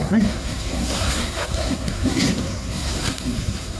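A few short pitched vocal sounds: a brief one about half a second in and another a little past two seconds, with fainter ones between, over a low outdoor background.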